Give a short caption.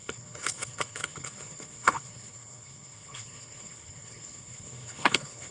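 Scattered light clicks and taps as a chainsaw's plastic cover and handle housing are handled and worked loose during disassembly. Under them runs a steady high-pitched drone of insects.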